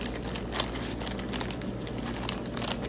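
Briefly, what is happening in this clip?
Plastic zip-top deli bag crinkling in irregular crackles as sliced ham is pulled out of it by hand.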